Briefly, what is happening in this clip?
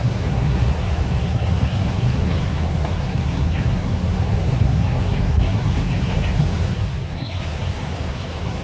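Outdoor lakeside ambience: a steady low rumble and hiss.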